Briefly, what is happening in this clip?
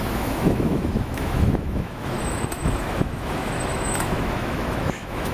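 City street traffic noise: a steady low rumble of passing cars and buses, with a few sharp clicks scattered through it.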